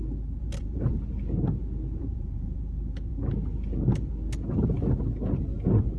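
A large truck's engine idling, a steady low hum heard from inside the cab, with scattered clicks and knocks from handling inside the cab.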